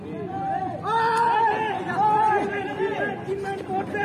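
Several voices talking and calling out over one another, with no single speaker standing out; loudest about a second in.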